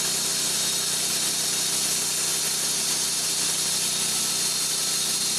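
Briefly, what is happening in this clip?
Band sawmill running steadily under load as its band blade cuts a slab from a tulip poplar log.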